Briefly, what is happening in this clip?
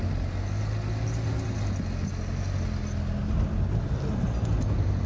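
Timberjack 240C skidder's diesel engine working under load as it drags logs.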